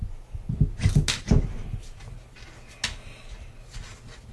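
Handling knocks and clicks of a keyed stainless steel shaft being pushed through a small metal tailstock housing: a quick cluster of knocks about a second in, the loudest a dull thump, then a single click and a few light taps.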